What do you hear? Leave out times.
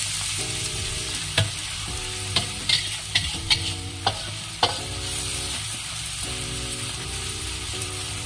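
Chopped shallots, garlic, chillies, belacan and salted shark pieces sizzling in hot oil in a wok.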